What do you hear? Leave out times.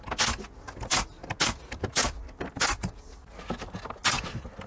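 Pneumatic brad nailer firing about a dozen times at uneven intervals, each shot a sharp clack as it drives a brad through an OSB shelf into the timber frame.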